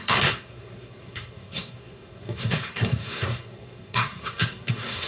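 A scattering of light knocks, clacks and rustles from handling plastic die-cutting plates and paper, as a card piece is set up to go through a die-cut machine.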